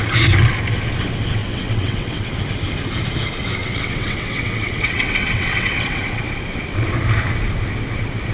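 Sliding over groomed snow while being towed up a drag lift: a faint, steady scraping hiss with wind rumbling on the microphone, swelling louder briefly about half a second in and again near the end.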